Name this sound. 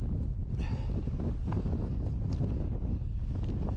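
wind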